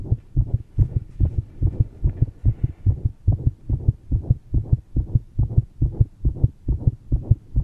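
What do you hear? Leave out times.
Human heartbeat picked up through a stethoscope, beating fast with a dense run of low lub-dub thumps. The heart is recovering from a strain-and-hold pressure manoeuvre on top of heavy caffeine intake.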